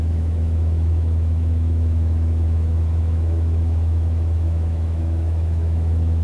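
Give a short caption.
Propeller plane engine running steadily at low power.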